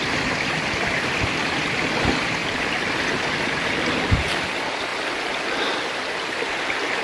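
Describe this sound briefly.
A small forest stream running over rocks, a faint steady rush of water, with a few light knocks.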